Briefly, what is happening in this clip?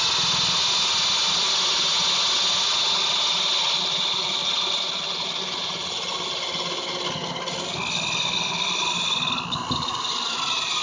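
Corded electric drill running with a small bit, boring into the head of a stripped carburetor screw to drill it off.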